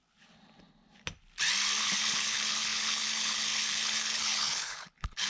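Small cordless electric screwdriver running steadily for about three seconds as it backs out the last top-cover screw of a Solex 34 PICT-3 carburetor. It stops, there is a click, then it gives a short second burst near the end.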